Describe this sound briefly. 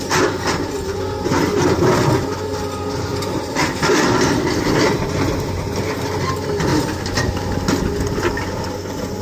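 Diesel excavators running steadily under repeated clanks and crashes of rock. The sounds come from a hydraulic rock breaker hammering boulders and from rock dropped out of an excavator bucket into a steel dump-truck body.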